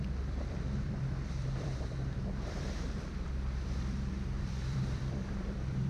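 Small boat's engine running steadily under way, a constant low hum, with wind rushing over the microphone and water washing along the hull.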